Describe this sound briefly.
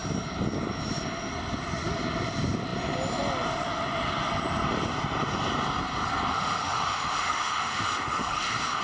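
A radio-controlled model jet's engine gives a high whine that wavers in pitch.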